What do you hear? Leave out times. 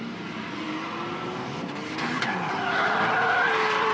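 Drift car sliding with its engine held high and rear tyres squealing.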